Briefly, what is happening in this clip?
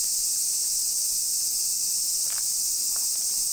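A chorus of summer cicadas droning steadily in the trees: an unbroken, high-pitched buzz.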